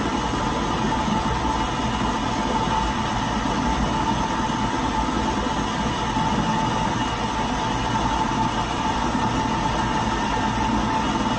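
Food processor motor running steadily as it purees carrots, celery, red pepper and fire-roasted diced tomatoes, then switched off near the end, followed by a couple of clicks.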